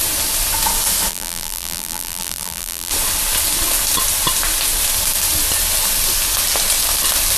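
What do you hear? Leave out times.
Shredded carrot and sliced leeks sizzling as they are stir-fried in hot oil in a wok, with scattered clicks.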